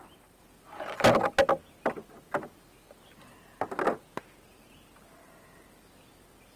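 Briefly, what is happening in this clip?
Hollow knocks and clatters of a hard plastic chainsaw carrying case and the chainsaw being handled.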